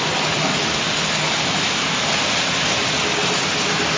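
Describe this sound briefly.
Model trains running on a model railway layout: an even, steady rushing noise without distinct clicks or tones.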